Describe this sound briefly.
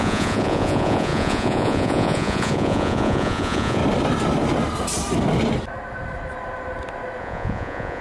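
Electrostar electric multiple unit accelerating, its traction motors giving a whine that climbs steadily in pitch.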